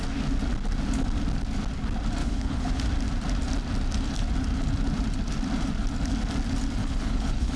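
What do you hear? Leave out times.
Steady low rumble of riding noise picked up by a bicycle-mounted recorder: tyres on the road and vibration, at an even level throughout.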